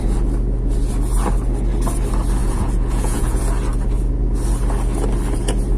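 Cardboard box rubbing and scraping against the hands as it is turned over, coming and going in soft patches, with a small click near the end, over a steady low electrical hum.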